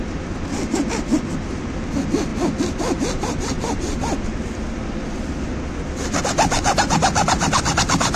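Junior hacksaw sawing through the plastic housing of a water-purifier filter cartridge, in rapid back-and-forth strokes. From about two-thirds of the way in the strokes become louder and harsher.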